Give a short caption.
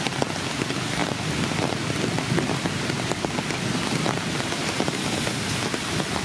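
Steady rain falling on the ground and leaves, an even hiss.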